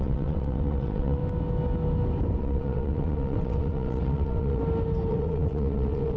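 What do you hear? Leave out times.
Airbus A320's engines heard inside the cabin as the airliner rolls on the ground: a steady low rumble under a whining tone that slowly sinks in pitch.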